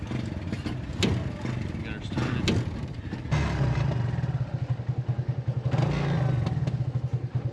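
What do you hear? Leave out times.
Motorcycle engine of a sidecar tricycle running, with the sidecar clattering and knocking over bumps.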